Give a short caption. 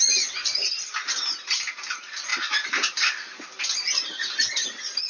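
Busy, high-pitched chirping and squeaking, many short wavering calls overlapping, with a few light clicks among them.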